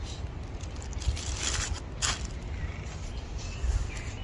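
A few short rustles and crinkles in the first couple of seconds as a person shifts and handles a plastic snack packet, over a low wind rumble on the microphone.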